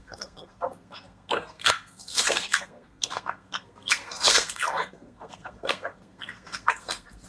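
Close-miked wet chewing and lip smacking of a mouthful of curry and rice eaten by hand, in uneven bursts with many small clicks.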